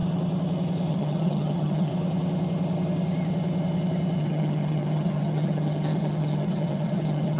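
Heavy diesel engine idling steadily, a loud, even, throbbing hum.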